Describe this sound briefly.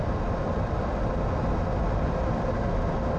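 Steady flight-deck noise of a Boeing 737-800 on short final: a constant rush of airflow and engine noise with a faint steady hum through it.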